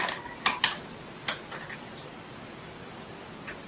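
Light clicks and taps from a kitten moving about: a quick cluster in the first second, then a few faint single clicks.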